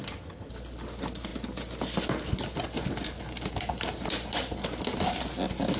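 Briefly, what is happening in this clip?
Clear plastic shrink wrap being torn and pulled off card boxes and a tin, crinkling irregularly with occasional sharp snaps and knocks as the packages are handled.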